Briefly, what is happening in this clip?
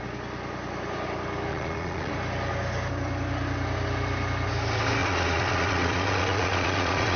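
The air-cooled Deutz six-cylinder diesel of a 1986 Liebherr R942HD excavator running steadily.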